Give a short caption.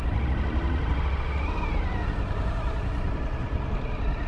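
Motorcycle engine running on the road, its pitch rising and falling with the throttle, over a heavy low rumble of wind noise.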